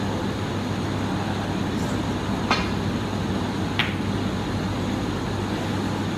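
Snooker shot: the cue tip strikes the cue ball with a sharp click about two and a half seconds in. A second, quieter click follows just over a second later as the cue ball hits an object ball. A steady low hum of room ventilation lies underneath.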